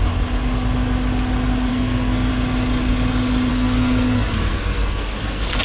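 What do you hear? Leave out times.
A steady low rumble.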